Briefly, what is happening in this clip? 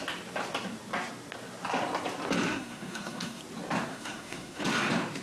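Footsteps and the handling noise of a handheld phone as it is carried along: a scatter of soft thuds, knocks and swishes at irregular intervals.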